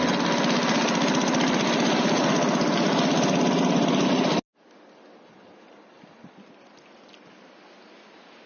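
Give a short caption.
A boat engine running steadily and loudly.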